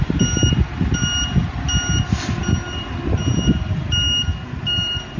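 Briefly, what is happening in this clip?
Reversing alarm of a heavy tandem-axle dump truck beeping in a steady repeating rhythm as the truck backs up, over the low rumble of its diesel engine.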